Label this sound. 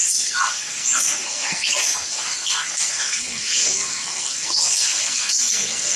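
animal calls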